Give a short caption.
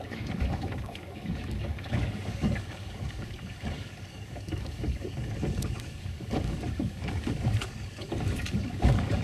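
Wind buffeting the microphone and water lapping against a boat's hull, with irregular low thumps.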